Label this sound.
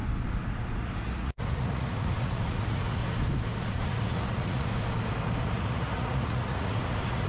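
mechanical hum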